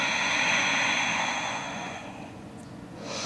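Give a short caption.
A woman breathing slowly and deeply in and out while holding a seated forward-fold stretch. The breaths are long and clearly audible, about two full in-and-out cycles with short pauses between them.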